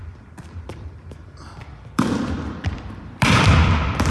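A volleyball struck hard by hand twice, sharp slaps that ring on in a large sports hall; the second, a little past halfway, is the louder.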